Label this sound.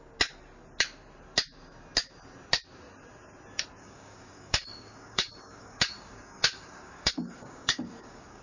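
hammer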